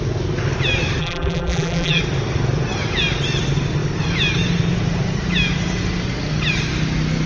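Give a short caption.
An animal calling over and over.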